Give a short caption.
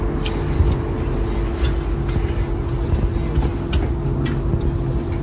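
Steady low hum and rumble with scattered light clicks and taps of small objects being set down and stacked.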